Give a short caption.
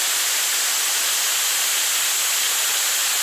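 Heavy hailstorm: hailstones and rain pelting down on lawn, road and foliage in a loud, steady, dense hiss that never lets up.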